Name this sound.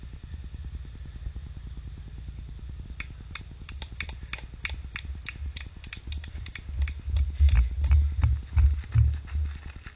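clapping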